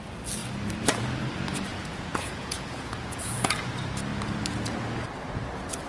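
Tennis ball struck by rackets during a point: a sharp pock from the serve about a second in, then further hits and bounces every second or so. A low steady hum runs underneath.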